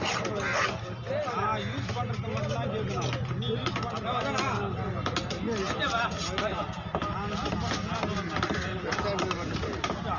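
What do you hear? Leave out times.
A knife and cleaver chopping cobia fillets into pieces on a wooden chopping block, with repeated short knocks of the blade into the wood. Steady chatter of voices runs underneath.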